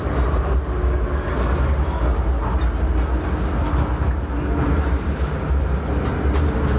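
An MTR Kwun Tong Line M-train running through a tunnel, heard from inside the car: a loud, steady low rumble of wheels and running gear with a faint steady hum over it. Near the end the train is coming into a station.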